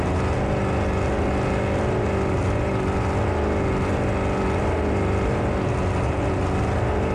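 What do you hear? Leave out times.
Pro 42 flat-bottom race boat engine running flat out at a steady high pitch, with wind and water rushing.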